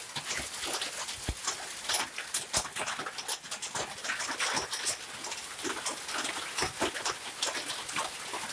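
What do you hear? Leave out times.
Hailstones pelting down into standing water and onto the road during a hailstorm: a steady hiss of heavy precipitation with dense, irregular sharp clicks and splashes of hail striking.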